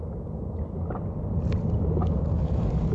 Henley Marine Dr, Rodd Point NSW, Australia - Rodd Point
Waves lapping and traffic in the background
25 September 2017, 12:00